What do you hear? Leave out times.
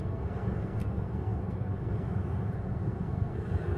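Mitsubishi Galant running at low revs while it manoeuvres slowly.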